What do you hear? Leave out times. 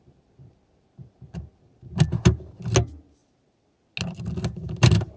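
A car key being turned on and off in the ignition switch again and again.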